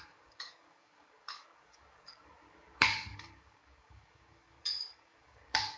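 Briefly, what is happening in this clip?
Bangles clinking and a wooden rolling pin knocking on the rolling board as stuffed paratha dough is rolled out. The sound is a dozen or so sharp, irregular clicks, some with a short high ring.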